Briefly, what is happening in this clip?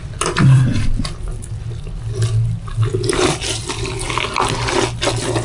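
Wet anthill-soil mud being worked by hand for a cooking stove: irregular wet slaps, pats and scrapes, with brief voices in the background.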